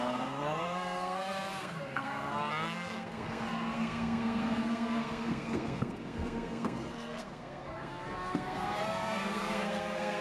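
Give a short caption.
Several tuned two-stroke racing scooters lapping together, their engines revving up and dropping back again and again as they accelerate and slow for the corners. Their pitches overlap and cross.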